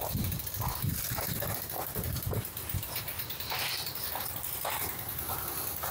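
Bicycle rolling over a rough, sandy path: faint, irregular rattles, clicks and knocks with soft low rumbles.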